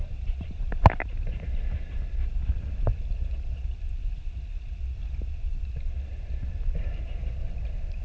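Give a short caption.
Steady low underwater rumble picked up by a submerged camera.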